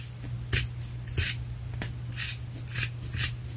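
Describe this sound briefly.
Scissors snipping through a knit sock.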